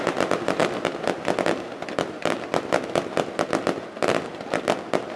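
Aerial fireworks display going off in a rapid barrage of sharp bangs and crackles, several a second, with a brief lull a little after three and a half seconds in.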